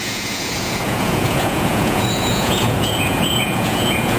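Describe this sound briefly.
The sliding passenger doors of a JR 113-series train closing against steady station and train noise.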